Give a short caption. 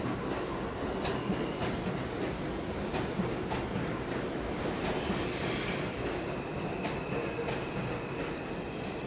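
An R142 subway train pulling into an underground station: a steady loud rumble of steel wheels on rail with high-pitched wheel squeal and repeated clicks as the wheels cross rail joints.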